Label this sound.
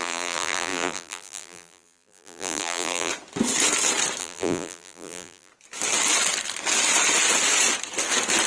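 plastic wrap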